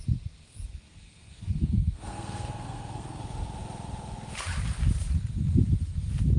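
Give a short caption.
Outdoor field ambience recorded on a handheld phone: irregular low rumbling and thuds from wind and handling on the microphone.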